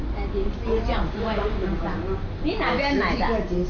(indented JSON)
{
  "title": "楊梅大成公有市場, Yangmei Dist. - Old market",
  "date": "2017-01-18 12:36:00",
  "description": "walking in the alley, Through the old market, Traffic sound",
  "latitude": "24.91",
  "longitude": "121.15",
  "altitude": "165",
  "timezone": "Asia/Taipei"
}